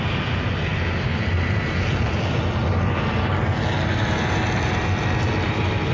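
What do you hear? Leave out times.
Twin turboprop engines of an airBaltic Bombardier Dash 8 Q400 running as it taxis onto the runway: a steady whine of turbines and propellers made of several held tones over a rushing noise, swelling a little now and then.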